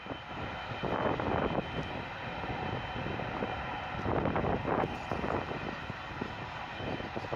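Jet engines of a twin-engine widebody airliner running at taxi power as it lines up on the runway: a steady rumble with a faint high whine. Gusts of wind buffet the microphone, loudest about a second in and again around four and a half seconds in.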